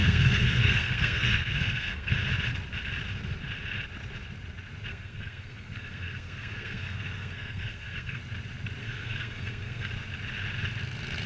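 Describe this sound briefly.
Wind rushing over a helmet-mounted camera on a moving motorcycle, with the bike's engine running underneath at road speed.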